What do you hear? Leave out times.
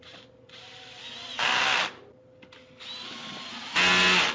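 Cordless drill driving screws through a rack's posts into a tiger-maple shelf.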